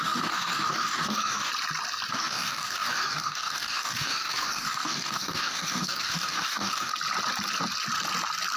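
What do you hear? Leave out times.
Water splashing and trickling as a catch of kissing gourami (tembakang) thrashes inside a net fish trap.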